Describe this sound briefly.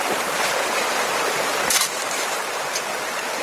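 Fast stream water rushing steadily through and around an aluminum sluice box set in the current.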